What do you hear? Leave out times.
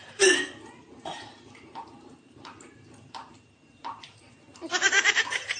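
A man's throat noises, gagging and coughing.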